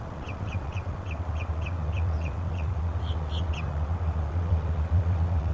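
A bird calling a quick run of about a dozen short, high notes, then a few louder ones, over a steady low rumble.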